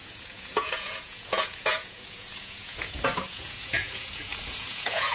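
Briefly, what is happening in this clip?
River clams (koteng) frying in oil with chopped chili, onion and garlic in a frying pan.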